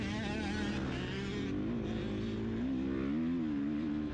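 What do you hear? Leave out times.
Dirt bike engine running under way, its pitch rising and falling again and again as the throttle is worked and gears change.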